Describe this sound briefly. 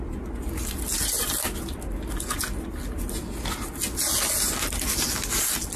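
Packaging being cut and torn open with a knife.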